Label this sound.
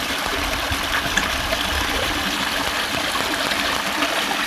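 brook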